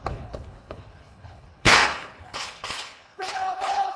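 A single loud gunshot-like bang about two seconds in, among scattered knocks and thuds on a stage floor. A long held tone starts near the end.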